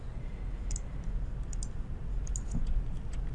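Computer mouse button clicks: a few sharp ticks in small groups, about a second apart, over a faint low hum.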